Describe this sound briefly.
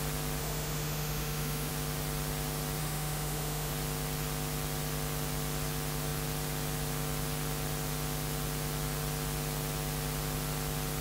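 Steady electrical mains hum with a buzzy edge and a faint hiss, unchanging throughout.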